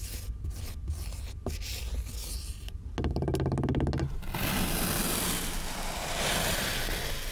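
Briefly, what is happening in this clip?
Metal ice-cream scoop cutting through moldable play sand. There are a few light clicks and scrapes.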